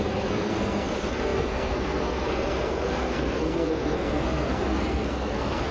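Steady rumble and noise of a city bus running, its engine and motion heard partly from inside the cabin.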